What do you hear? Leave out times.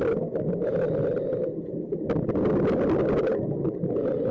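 Muffled underwater noise from a camera below the surface.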